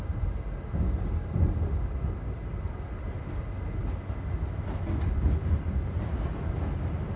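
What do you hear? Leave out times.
R68A subway car running at speed, heard from inside the car: a steady low rumble of wheels on track with scattered clacks.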